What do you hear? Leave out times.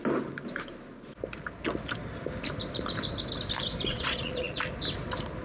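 Footsteps going down a stairwell, a few irregular knocks with some echo.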